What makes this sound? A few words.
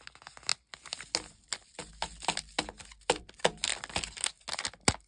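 packet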